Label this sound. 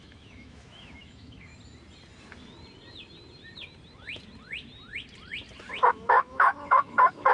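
turkey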